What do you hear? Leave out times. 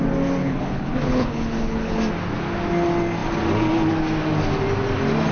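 Racing car engines running at speed on the circuit, several notes overlapping and rising and falling as the cars accelerate and change gear.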